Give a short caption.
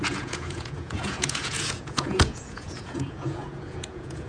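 Foil booster-pack wrappers crinkling in irregular bursts as a stack of packs is handled and shuffled by hand.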